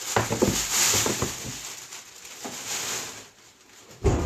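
Plastic packaging rustling and crinkling as a portable TIG welder is lifted out of it and handled, then a heavy thump a little over four seconds in as the unit is set down.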